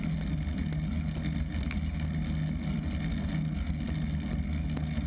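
Steady low rumble of wind and tyre noise picked up by a camera mounted on a bicycle rolling along an asphalt street, with a faint steady hum.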